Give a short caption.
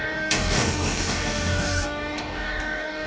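Flux-core MIG welder tack-welding a sheet-steel floor-pan patch: short bursts of arc crackle with sharp pops.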